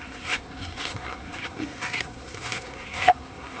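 Footsteps outdoors at a walking pace, about two a second, with a faint steady hum underneath.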